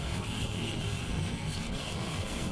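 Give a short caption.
Hand tools rubbing on leather.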